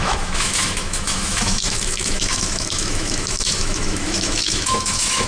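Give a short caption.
Irregular water splashing and trickling of a man urinating into a urinal.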